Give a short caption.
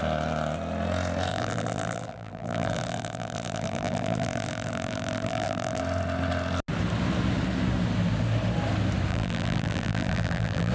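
Classic rally car engines at hard throttle, climbing in pitch through the gears again and again as the cars pass. The sound is made of several clips joined by abrupt cuts.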